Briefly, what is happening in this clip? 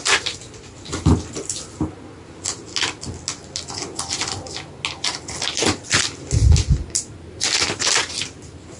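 Vinyl LP record sleeves being handled: quick rustles and crinkles of card and plastic sleeves as records are picked up and held out, with a few soft thumps.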